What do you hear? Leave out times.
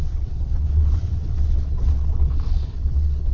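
Steady low rumble inside the cabin of a first-generation Ford Figo petrol hatchback as it drives slowly along an unpaved dirt track. Engine and tyre noise from the rough surface, with a few faint knocks.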